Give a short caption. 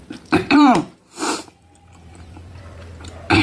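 Close-up mouth sounds of eating instant noodles and a breaded chicken cutlet: chewing and biting with wet mouth clicks.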